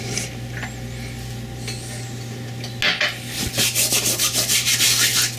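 Dried Mexican oregano being crushed and rubbed between the palms: a run of short, dry, quickly repeated rubbing strokes in the second half. A single sharp click comes about two and a half seconds in.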